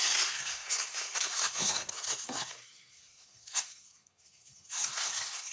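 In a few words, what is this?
footsteps in leaves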